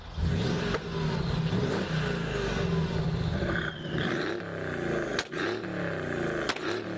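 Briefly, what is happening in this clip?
Mercedes-Benz ML500 (W166) twin-turbo V8 running through its valved exhaust with the valves open, revved again and again so the note rises and falls repeatedly. A few sharp cracks break through.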